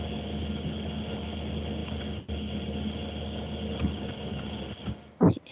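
Steady low electrical hum and hiss with a faint high-pitched whine, broken by a few faint clicks. The hum cuts off shortly before the end.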